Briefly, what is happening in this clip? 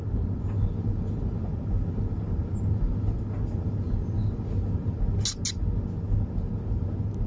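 Steady low outdoor rumble of background noise.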